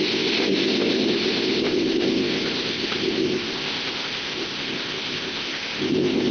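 Wind gusting on the microphone, with leaves rustling: a steady rushing noise with no tone in it, easing off about halfway and picking up again near the end.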